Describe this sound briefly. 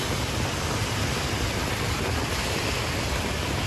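Steady rushing outdoor noise with a heavy low rumble and no distinct events.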